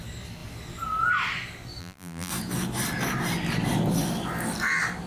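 A bird gives one short chirp, then a kitchen knife rasps and scrapes as it saws deep scoring cuts through the scales and skin of a large whole fish, with a brief louder sound about four and a half seconds in.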